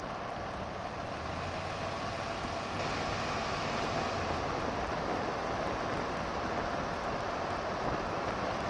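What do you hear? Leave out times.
Tyre and wind noise from a 1992 Chevy Suburban driving on a wet, slushy road, picked up at the front plow frame.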